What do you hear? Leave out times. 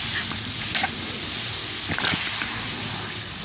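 A garden hose spray nozzle hissing steadily while a small terrier lunges and snaps at the jet, giving five short, sharp noises.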